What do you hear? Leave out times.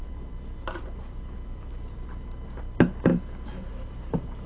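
Soft eating and drinking sounds: a brief sucking hiss of a sip through a straw and a few small mouth clicks and smacks while chewing, over a low steady hum.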